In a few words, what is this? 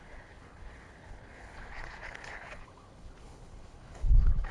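animal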